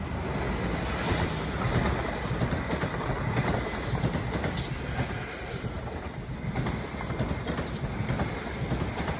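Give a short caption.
Passenger train passing close alongside the platform at speed.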